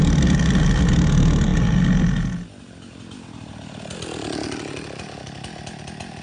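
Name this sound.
chainsaw engine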